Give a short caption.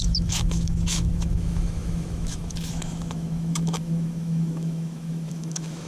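A splash as a released bass drops back into the water.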